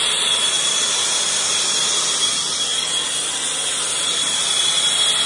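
Soldering torch flame burning with a steady hiss while it heats a copper fitting, sweating a solder joint so the fitting draws in the solder.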